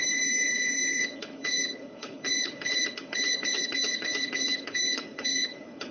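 Anern 5.5 kW hybrid solar inverter's panel buzzer: one long beep that stops about a second in, then a rapid string of short key-press beeps as its menu buttons are pressed to step through the settings, over a low steady hum.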